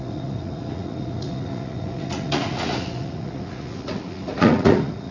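A plastic ice-cube tray is handled and put back into a small bar fridge's freezer compartment, with a few light knocks, then a louder clunk about four and a half seconds in as a fridge door is shut.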